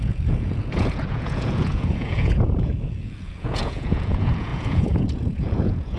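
Wind buffeting the camera microphone on a downhill mountain bike ridden fast down a dirt and gravel trail, with tyre roar and sharp rattles and knocks from the bike over the bumps.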